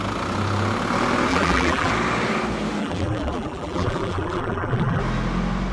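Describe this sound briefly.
Motor vehicle engine sound.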